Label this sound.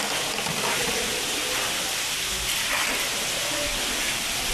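oyster shells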